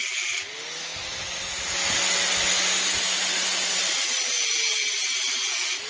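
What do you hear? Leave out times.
Electric angle grinder with a cut-off wheel cutting through a rusted muffler and its exhaust pipe. The motor's whine sags in pitch each time the wheel bites into the metal and climbs back, with several short breaks between cutting passes.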